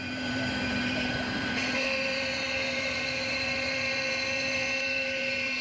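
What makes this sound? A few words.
CNC router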